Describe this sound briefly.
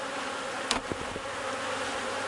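Honeybee colony in an open hive buzzing steadily.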